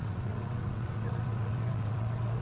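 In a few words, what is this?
fire truck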